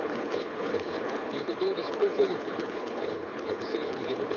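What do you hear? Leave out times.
Irregular little popping clicks of virtual bubble wrap played through a car radio, heard inside a moving car over a steady road hum.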